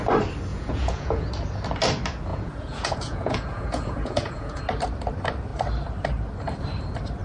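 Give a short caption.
Light clicks and taps of model turbojet kit parts being handled and fitted together, with a thin metal rod pushed through holes in the casing.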